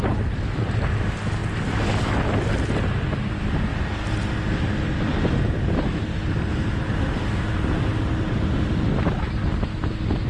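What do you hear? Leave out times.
Progress motorboat under way through big waves on its 40 hp two-stroke outboard.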